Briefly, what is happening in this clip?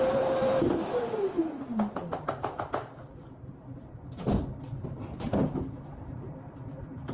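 Long-reach drywall sander and its Festool dust extractor running steadily with a whine, sanding a ceiling, with an occasional knock.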